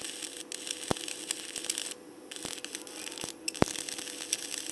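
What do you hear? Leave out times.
Arc200 stick welder at 150 A running a 3.2 mm electrode whose flux coating has been soaked in water. The arc crackles unevenly, with brief breaks and sharp spatter pops. The jerky arc is from the wet flux coating cracking.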